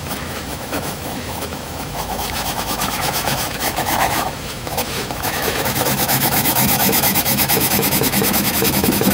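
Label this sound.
pencil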